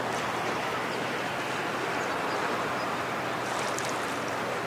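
Steady soft outdoor background noise, an even hiss with no distinct events.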